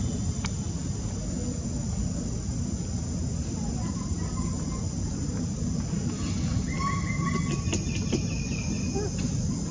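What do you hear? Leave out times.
Steady, high-pitched drone of an insect chorus over a low rumble.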